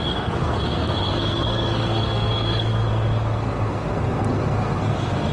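Steady road traffic noise: the continuous rumble of vehicle engines and tyres, with a low engine hum that swells briefly and a faint high whine that fades out about halfway through.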